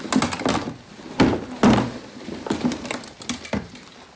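Clear plastic storage boxes knocking together as a heap of prize rosettes is tipped from one box into the other: a run of clattering knocks and rustles, with two loud thunks near the middle.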